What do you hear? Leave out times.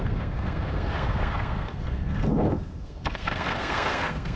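Rushing wind buffeting the microphone of a GoPro Hero 11 during a fast downhill ski run, a steady low rumble. Over it come swells of hiss as the skis carve and scrape across groomed snow.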